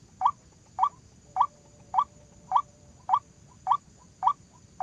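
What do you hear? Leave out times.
White-breasted waterhen calling.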